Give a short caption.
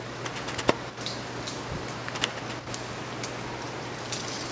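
Scattered snaps and crackles of twigs and leaves in the canopy as a white-faced capuchin climbs and forages, over a steady hiss of outdoor background.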